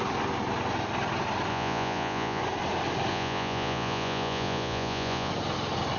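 Small petrol engine driving a double-blower mini rice thresher, running steadily while rice stalks are fed into the threshing drum. The sound is one continuous, even mechanical noise of engine, drum and blower fans.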